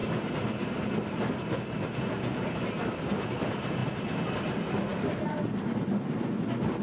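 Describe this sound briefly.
Baldwin steam tram No. 100 in motion along its track, heard from inside its cab: a steady running noise of the moving tram.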